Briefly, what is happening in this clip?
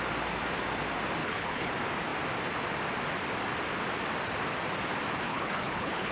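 Steady, even rushing of water, unbroken throughout.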